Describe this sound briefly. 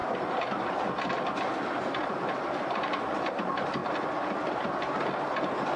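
Yukarigaoka Line 1000-series rubber-tyred people mover heard from inside an unmotored trailer car while running along the guideway. There is a steady rolling rumble with a faint steady whine and frequent sharp clicks and knocks.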